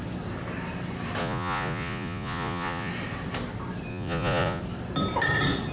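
A spoon stirring soup mix in a stainless steel pot of hot water, with scattered light clinks and scrapes against the pot, and a louder ringing clink near the end.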